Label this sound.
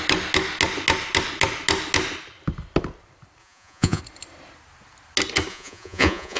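hammer and ratchet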